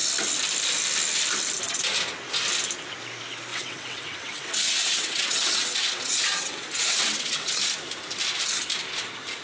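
Plastic stretch wrap crinkling and rustling in irregular bursts as it is handled, loudest in a cluster about halfway through.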